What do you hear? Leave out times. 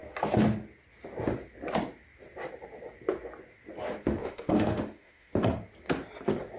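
Irregular knocks and clacks as a plastic-bodied electric pole saw is handled and shifted on its cardboard box.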